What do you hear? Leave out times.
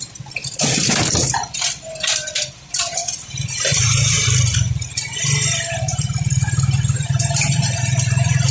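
Motorcycle riding along a road.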